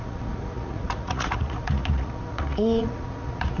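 Computer keyboard typing: scattered single keystrokes, irregular and a few per second, as C++ code is typed.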